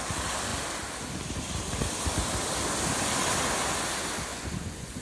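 Small sea waves washing and lapping over a rocky shore, with wind buffeting the microphone. The wash swells through the middle, eases about four and a half seconds in, then gusts hit the microphone again near the end.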